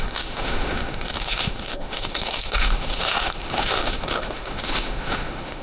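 A shiny wrapper on a baseball card pack is torn open and crinkled, making a string of short rips and crackles.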